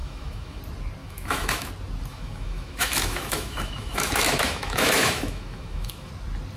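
Thin plastic bag crinkling and rustling in three short bursts, the loudest about four to five seconds in.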